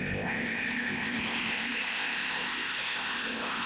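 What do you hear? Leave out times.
BMW F82 M4's twin-turbo inline-six, breathing through a Fi Exhaust valvetronic catback and catless downpipes, accelerating hard through the gears. Its pitch climbs steadily in each gear and drops sharply at each upshift, several times over.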